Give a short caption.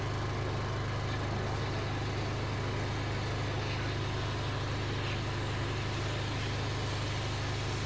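Engine of a drain jetting machine running steadily, with the hiss of the high-pressure water jet blasting through the drain.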